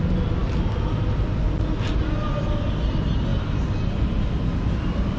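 Steady city street traffic: cars passing with a continuous low rumble of engines and tyres.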